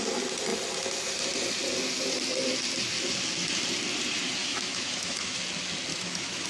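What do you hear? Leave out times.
N-scale model passenger train rolling past: a steady rattling hiss with many fine clicks from the cars' wheels on the track.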